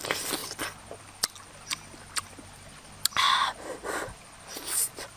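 A person eating a grilled duck egg close up: sharp mouth clicks and lip smacks as she bites and chews the soft egg, with a louder breathy burst about three and a half seconds in.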